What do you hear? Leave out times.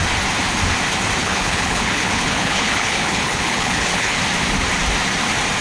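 Heavy monsoon-style downpour of rain falling on a waterlogged ploughed field, a steady, dense hiss with no letup.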